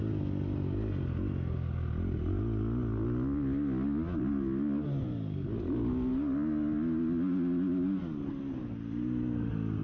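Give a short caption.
Dirt bike engine being ridden hard, revving up and dropping back again and again as the rider works the throttle and gears.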